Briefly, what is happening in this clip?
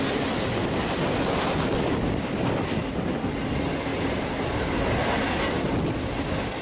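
Union Pacific double-stack container freight cars rolling past steadily, their wheels rumbling and clacking on the rails. Thin, high-pitched wheel squeals rise above the rumble several times.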